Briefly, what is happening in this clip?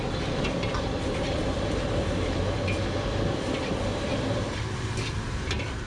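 Noodles stir-fried in a wok over a high-flame gas burner: the burner roars, the food sizzles, and the metal ladle scrapes and clanks against the wok.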